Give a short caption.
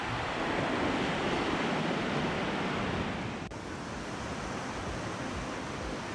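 Ocean surf washing up a flat sandy beach: a steady rush that swells and eases as each wave comes in, with wind on the microphone.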